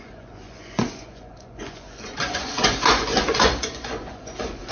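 A metal utensil knocking and scraping against a stainless steel pot as mashed potatoes are stirred, with a couple of sharp clanks past the middle. A single click comes about a second in.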